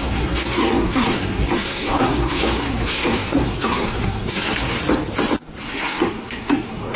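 Spatula stirring granulated sugar into cooked vermicelli in a nonstick kadai: repeated scraping strokes against the pan at an uneven pace. It cuts out abruptly just before five and a half seconds in, then goes on quieter.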